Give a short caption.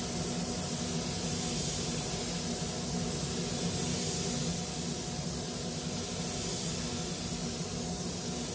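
Gravity-fed compressed-air spray gun hissing as red paint is sprayed onto a van's body panels, the hiss swelling with each pass. Underneath is the steady hum of the spray booth's air system.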